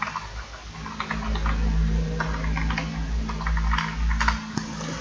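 Computer keyboard typing, a quick run of uneven key clicks, over a steady low hum that starts about half a second in and dies away near the end.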